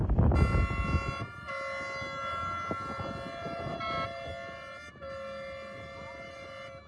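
A loud horn-like pitched tone, held for seconds at a time and stepping to a new pitch a few times, with brief breaks, after a second of rumbling noise.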